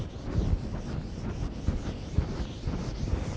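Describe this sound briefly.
Felt chalkboard duster rubbing across a blackboard, erasing chalk in repeated irregular strokes.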